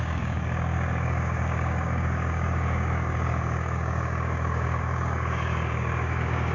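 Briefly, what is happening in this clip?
Sonalika DI 745 III Sikander tractor's 50 hp diesel engine running steadily under load while driving a rotavator through a flooded paddy field, growing louder as it comes closer.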